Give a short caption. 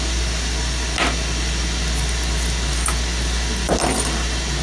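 Small sharp clicks of metal watchmaker's tools handled on the bench while a watch movement is being taken apart.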